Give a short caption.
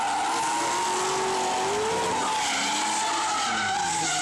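Several drift cars sliding together, their engines revving up and down over one another, with tyres squealing on the asphalt.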